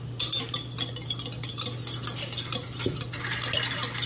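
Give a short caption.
Wire whisk beating eggs in a glass mixing bowl.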